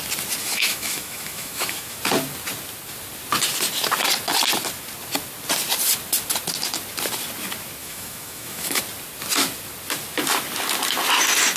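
Soft rustling and scattered light clicks of a Yu-Gi-Oh card being slid into a plastic card sleeve and handled. The rustling thickens near the end as a foil booster pack is pulled from the box.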